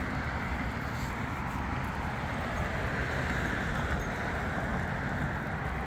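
Steady noise of road traffic from a busy road alongside: tyres and engines of passing cars blending into a continuous rush.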